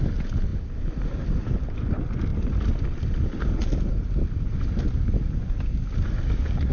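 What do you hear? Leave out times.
Wind buffeting the action camera's microphone during a fast mountain-bike descent on a dirt trail, over a steady rumble of tyres on the ground.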